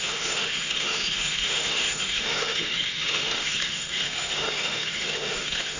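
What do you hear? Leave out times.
Spinning fishing reel being cranked with a rhythmic mechanical whir while a hooked fish is played, which the angler takes for a jack crevalle.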